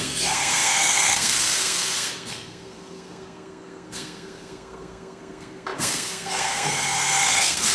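Yama Seiki BM-850 vertical machining center making two automatic tool changes, at the start and about five and a half seconds in: each time the tool-changer arm clunks into place, followed by a loud hiss lasting about two and a half seconds. A steady machine hum runs underneath.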